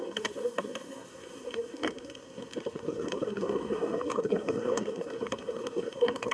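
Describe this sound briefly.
Scuba diver breathing through a regulator, heard through an underwater camera housing: a short hiss on each inhale.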